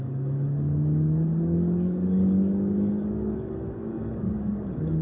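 Road vehicle engine under acceleration, its note climbing steadily in pitch, then dropping sharply near the end.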